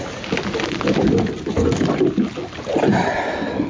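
A freshly caught barracouta flapping in a fibreglass boat hatch and being grabbed with a cloth towel: irregular knocks and cloth rustling.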